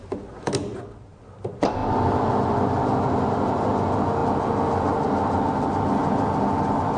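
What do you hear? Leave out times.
A few clicks and knocks.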